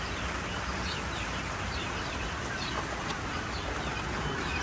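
Steady rain, with a scatter of faint, short, falling chirps from a pen of quail.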